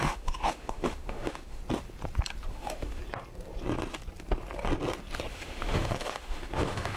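Crushed ice coated in matcha powder being bitten and chewed, with many irregular sharp crunches and cracks.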